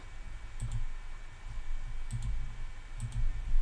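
A computer mouse being clicked at a desk: three quick double clicks spread across the few seconds, with dull low knocks on the desk under them and a heavier thump near the end.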